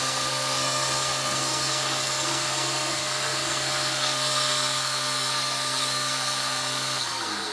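STARQ ST1800U electric pressure washer's 1800 W universal motor and pump running steadily, free of load with the outlet hose off while it primes and draws water from the bucket. Near the end it is switched off and the pitch falls as the motor winds down.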